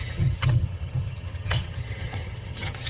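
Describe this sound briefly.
Hockey trading cards being handled and flipped through by hand: light, scattered clicks and ticks of card edges, with a faint steady low hum underneath.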